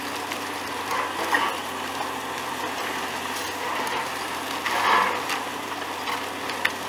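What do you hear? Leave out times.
Hydraulic demolition excavators running steadily while a crusher jaw bites into a concrete bridge abutment.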